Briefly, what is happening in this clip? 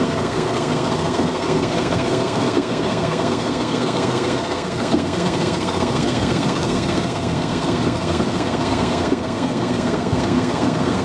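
Steam tank locomotive running under steam with a train, heard from its bunker end: a steady, loud mix of engine working and wheels on the rails.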